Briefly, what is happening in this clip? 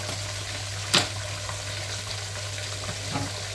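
Cod frying in a hot pan, a steady sizzle with a few sharp clicks.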